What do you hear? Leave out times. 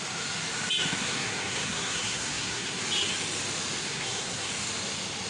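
Compressed-air spray gun hissing as it sprays paint onto a motorcycle fuel tank, over steady street traffic noise, with a few sharp clicks.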